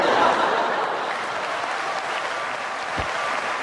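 Studio audience applauding, swelling up at the start and then holding steady. A single dull thump sounds about three seconds in.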